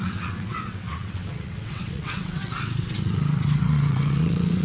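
Two-stroke motorcycle engine of an old Yamaha DT running, blipped up with the throttle from about two and a half seconds in for a second or two, then easing back, as the newly fitted quick-action throttle is tested.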